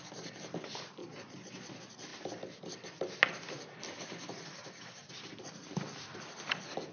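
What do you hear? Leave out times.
Pencils scratching faintly on paper as people write.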